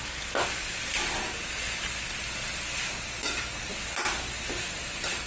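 Metal spatula stirring grated coconut and sugar in a steel wok on the stove: a steady faint sizzle with about half a dozen sharp clacks as the spatula strikes the pan.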